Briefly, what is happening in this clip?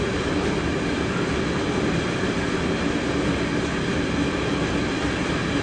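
Freight train of coal hopper wagons rolling past on steel wheels.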